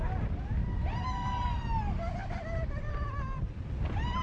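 Wind buffeting the camera microphone with a low rumble on a moving ride, and a high-pitched voice squealing in drawn-out cries about half a second in and again near the end.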